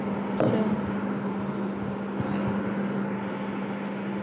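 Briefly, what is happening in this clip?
Steady machine hum of a fan or air conditioner in the room.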